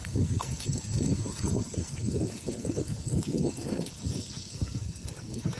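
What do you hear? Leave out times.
A black Labrador panting and sniffing close to the microphone, with footsteps on gravel.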